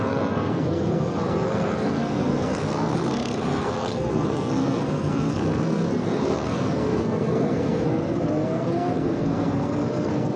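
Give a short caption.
Engines of several cars and motorcycles revving and accelerating at once, their notes rising and overlapping without a break.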